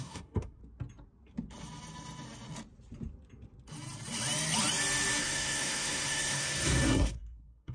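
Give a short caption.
Cordless DeWalt drill drilling holes with a twist bit.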